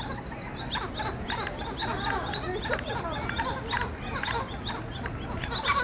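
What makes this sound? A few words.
monkey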